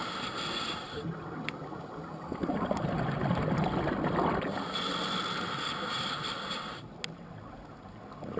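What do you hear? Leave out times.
Scuba regulator breathing heard through a GoPro underwater housing.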